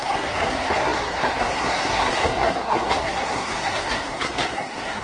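Keikyu 2000 series electric train passing at close range, its wheels clattering over the rail joints. The running noise eases near the end as the train moves away.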